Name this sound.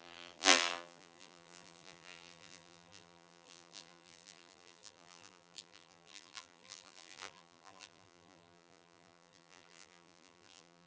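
tape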